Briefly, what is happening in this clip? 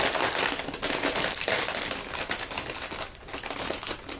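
A large crisp packet being handled and pulled open.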